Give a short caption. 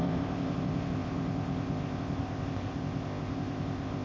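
A steady low hum of a small motor running evenly, with no clicks or other events standing out.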